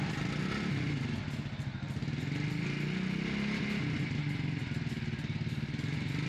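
A small engine idling steadily.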